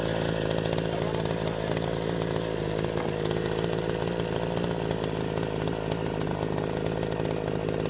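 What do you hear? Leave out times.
Oleo-Mac GSH 510 two-stroke petrol chainsaw at high revs, cutting through a large log. The engine speed dips and recovers several times as the chain bites into the wood.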